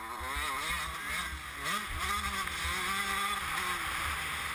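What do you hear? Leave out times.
Motocross bike engine revving hard under acceleration, its pitch climbing and dropping several times as the throttle is worked and the gears change, with heavy wind buffeting on the helmet-mounted microphone.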